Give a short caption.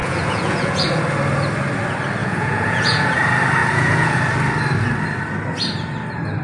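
Birds calling.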